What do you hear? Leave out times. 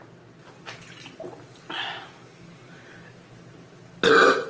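A few faint gulps while soda is chugged from a plastic bottle.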